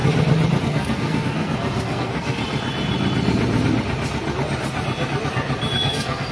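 Kawasaki Vulcan S 650's parallel-twin engine idling steadily.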